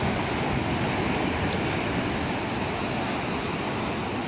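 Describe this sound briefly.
Ocean surf breaking and washing onto a cobble beach: a steady, full rush of water that swells gently in loudness now and then.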